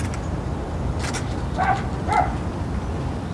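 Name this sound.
animal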